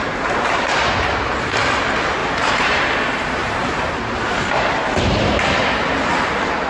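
Knocks and thuds in an ice hockey rink from the puck and players hitting the boards: roughly one knock a second at first, then a heavy thud a little past halfway with another knock just after, over an echoing rink background.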